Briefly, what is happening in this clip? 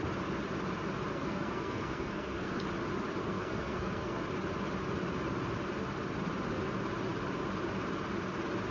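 Steady, even background hum and hiss with a low drone, unchanging throughout.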